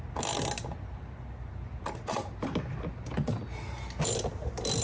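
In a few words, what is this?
ratchet wrench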